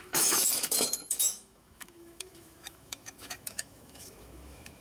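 Metal hand tools, wrenches and sockets, clattering and clinking as they are rummaged through on a workbench. The loudest clatter comes in the first second and a half, followed by scattered light clicks.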